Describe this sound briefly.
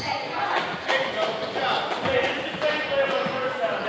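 Basketball game sounds in an echoing gym: a ball bouncing on the hardwood court, sneakers squeaking and players and spectators calling out.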